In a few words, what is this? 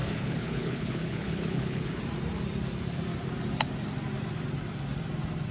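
vehicle engine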